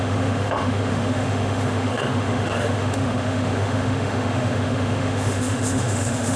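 Onions simmering in liquid in a frying pan, a steady bubbling over a low hum, with a few light clicks and a brief crackle about five and a half seconds in.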